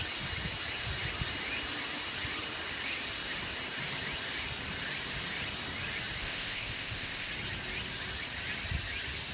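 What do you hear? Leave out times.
Tsukutsukuboshi cicada (Meimuna opalifera) singing: a loud, steady, high-pitched buzz that does not let up.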